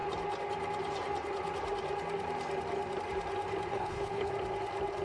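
DQ180 electric vegetable cutter running with a steady motor hum while its 1.5 mm slicing disc cuts a cucumber fed down the tube, with a fine fast ticking over the hum.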